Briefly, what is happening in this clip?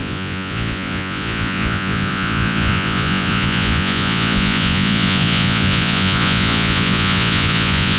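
N-gauge TOMIX Twilight Express Mizukaze model train running on track: a steady whirring rattle of wheels and motor.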